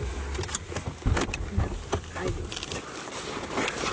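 Car interior sound: a low engine and road rumble that fades out about halfway through, with several sharp clicks and knocks.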